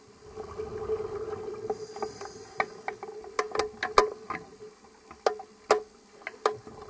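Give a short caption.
A scuba diver breathing underwater, heard through an underwater camera housing.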